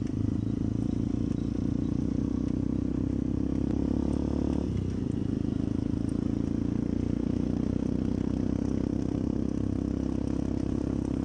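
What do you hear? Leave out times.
Motorcycle engine running steadily at road speed, heard up close.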